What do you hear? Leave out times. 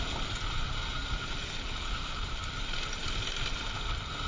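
Motorcycle being ridden over a rough gravel and dirt track: the engine runs under wind rumble on the microphone, with occasional sharp knocks as the bike jolts over stones.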